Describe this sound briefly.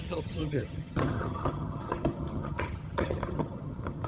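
Skateboard wheels rolling over a concrete sidewalk, a steady rumble with sharp clacks from the board and wheels hitting cracks and the ground.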